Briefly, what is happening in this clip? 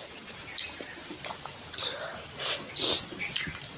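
Close-miked sounds of eating rice and fish curry by hand: irregular wet clicks, squelches and lip smacks from fingers mixing the food and from chewing.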